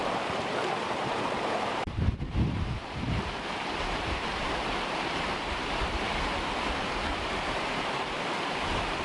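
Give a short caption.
Small hill stream rushing over rocks and little cascades, a steady rush of water, with wind buffeting the microphone now and then.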